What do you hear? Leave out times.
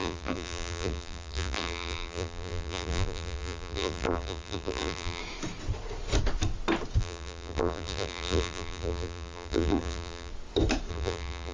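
Hand scraper rasping over an old wooden window sash in short, irregular strokes, taking off old paint and putty.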